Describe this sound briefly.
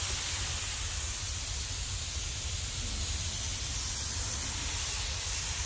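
Gravity-feed paint spray gun hissing steadily as it sprays the finishing topcoat onto a camper van's body, over a steady low rumble.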